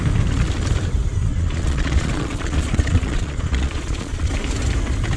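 Mountain bike descending a rough trail: tyres and bike rattling over rocks and roots with scattered clicks and clatter, under steady wind rumble on the microphone.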